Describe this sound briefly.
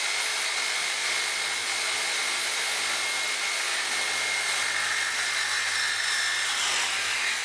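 Metabo STEB 65 Quick 450 W jigsaw with a metal-cutting blade, cutting through a copper heating pipe without pendulum action.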